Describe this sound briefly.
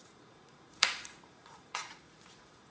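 Small kitchen knife slicing an onion on a plastic cutting board: the blade knocks sharply on the board at irregular intervals, three clear knocks and two fainter ones.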